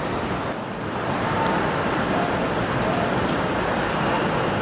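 Steady rumbling noise of model trains running on a large layout, mixed with the background noise of the exhibit hall.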